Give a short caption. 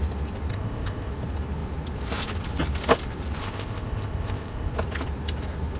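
Chewing and the handling of a plastic bag of soup and plastic food containers: scattered light clicks and crinkles.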